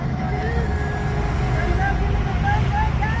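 A faint voice talking over a steady low rumble.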